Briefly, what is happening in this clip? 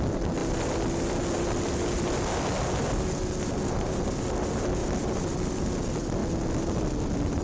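RC model airplane's motor and propeller heard from a camera mounted on the plane: a steady drone, with wind rushing over the microphone.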